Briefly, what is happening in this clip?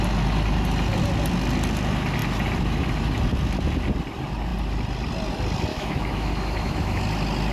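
A fishing boat's engine running steadily, with wind and water noise over it.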